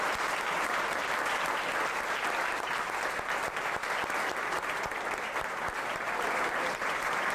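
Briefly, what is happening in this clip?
A roomful of people applauding, dense steady clapping.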